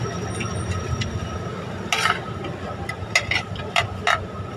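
Metal spoon scraping and clicking against a ceramic plate while eating: a short scrape about two seconds in, then three sharp clicks in the last two seconds, over a steady background hum.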